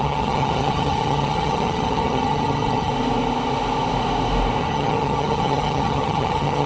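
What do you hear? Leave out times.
T-45 Goshawk's Rolls-Royce Adour turbofan and airflow running steadily in flight, with a constant high tone over the rush.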